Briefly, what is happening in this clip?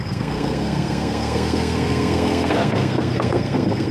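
Small motorcycle engine running at low speed while the bike rolls over a wooden plank footbridge.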